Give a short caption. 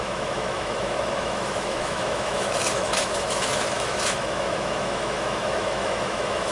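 A steady rushing hiss.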